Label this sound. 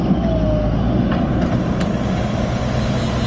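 backhoe loader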